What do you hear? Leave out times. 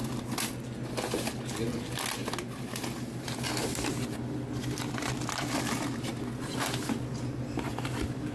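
Paper-based Smarties candy bags crinkling and tapping down on a counter as they are taken out of a cardboard box, irregular sharp rustles and clicks over a steady low hum.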